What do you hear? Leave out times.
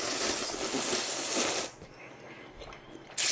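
Person slurping instant ramen noodles.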